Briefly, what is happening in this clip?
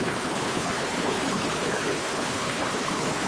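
Mountain stream rushing over rocks.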